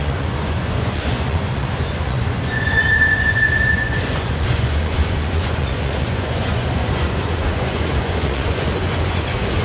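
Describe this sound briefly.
Freight train flatcars loaded with steel pipe rolling past on the rails: a steady low rumble of wheels with scattered clicks from the rail joints.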